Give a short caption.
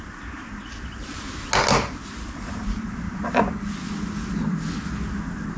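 Steel milling cutters and thin slitting saws clinking against one another as they are handled and set down: a few scattered sharp metallic clinks.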